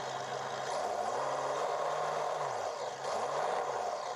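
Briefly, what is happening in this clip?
Reely sound module playing a simulated engine through its small speaker: a steady idle broken by repeated revs that rise and fall in pitch.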